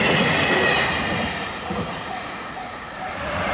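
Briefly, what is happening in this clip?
Long freight container train passing at speed, its wheels clattering over the rail joints.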